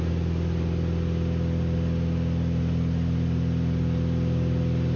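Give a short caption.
Beechcraft Baron B55's two six-cylinder piston engines and propellers running steadily in cruise flight, heard inside the cockpit as an even, low hum of several steady tones.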